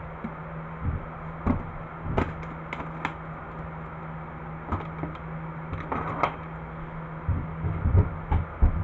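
Aluminium-framed tool case being handled and opened on a wooden table: a scattered series of knocks, thumps and clicks from the case and its metal hardware, over a steady low hum.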